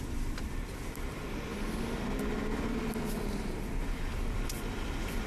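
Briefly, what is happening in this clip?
Car engine and road rumble heard from inside the cabin while driving slowly on a dirt road. The engine note rises and falls several times, with a few light clicks.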